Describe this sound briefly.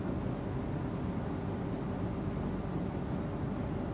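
E3-700 Genbi Shinkansen train standing at the platform with a steady hum.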